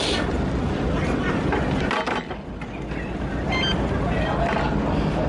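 Street noise with a steady low rumble, and one sharp metallic clunk about one and a half seconds in from a hire bike being handled in its docking station.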